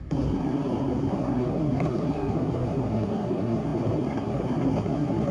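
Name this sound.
burner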